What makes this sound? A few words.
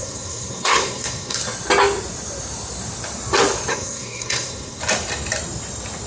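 electrical box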